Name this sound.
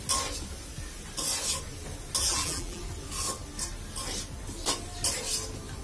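spatula stirring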